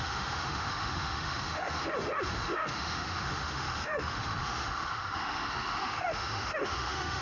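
Battery-electric RC buggy running across grass, its motor and drivetrain giving a steady noise, while a dog gives short barks close by: a quick run of them about one and a half seconds in, then single ones later on.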